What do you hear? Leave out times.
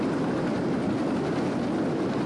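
Wooden roller coaster train running at speed along its wooden track, heard from a rider's seat as a loud, steady clattering rush.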